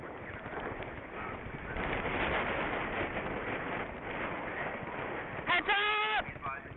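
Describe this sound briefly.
Horse galloping across turf, its hoofbeats buried in a steady rush of wind on a rider-mounted camera.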